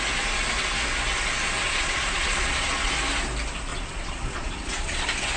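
Tap water running steadily into a bowl of sliced mushrooms in a stainless steel sink as they are rinsed; the rush drops about halfway through, then the water splashes out as the bowl is tipped to drain.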